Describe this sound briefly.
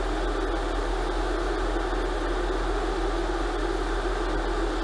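Airbrush spraying: a steady, unbroken hiss of compressed air with a low hum beneath it.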